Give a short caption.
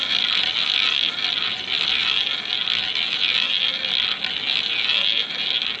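Roulette ball rolling around the track of a spinning roulette wheel: a continuous high-pitched whirring rattle that swells and eases.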